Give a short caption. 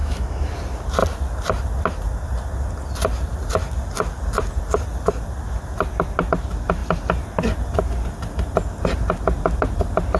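Knife chopping food on a cutting board.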